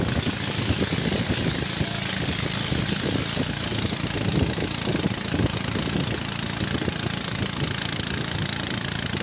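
A river boat's engine running steadily under way, with the hiss of rushing water and wind over it.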